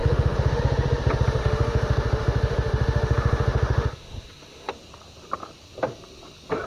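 Motorcycle engine running steadily with a rapid, even pulse, switched off about three and a half seconds in. After that it is much quieter, with a few faint, short sounds.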